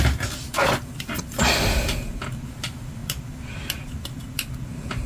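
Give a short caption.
Hobby sprue cutters snipping small plastic model parts off a plastic sprue.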